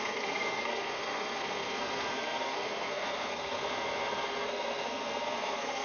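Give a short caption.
Mico Collet A015 gear shaper cutter grinder running, a steady machine hum with several tones.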